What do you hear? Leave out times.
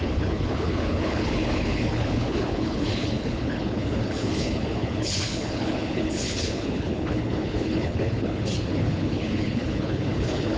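A train passing close by, its wheels running on the rails in a steady loud rumble with occasional clicks.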